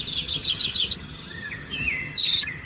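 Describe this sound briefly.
Several small birds chirping, whistling and trilling in quick repeated notes, over a steady low background rumble.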